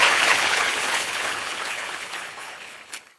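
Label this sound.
applause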